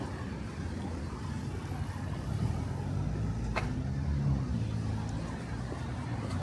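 Street traffic: a motor vehicle's engine running and passing, its low hum growing strongest about two and a half to four and a half seconds in. A single sharp click sounds about three and a half seconds in.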